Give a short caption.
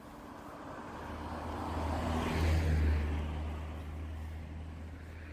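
A motor vehicle passing close by.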